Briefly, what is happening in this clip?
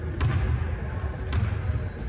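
Basketball bouncing on a hardwood gym floor.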